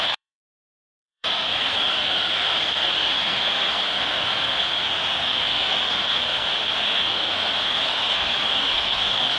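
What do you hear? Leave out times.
Fast-flowing floodwater of a swollen river rushing past, a steady hiss of churning water.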